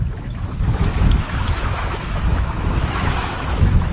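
Water rushing and splashing along the hull and outrigger float of a sailing trimaran under way, with wind buffeting the microphone. The water hiss swells up around the middle and eases near the end.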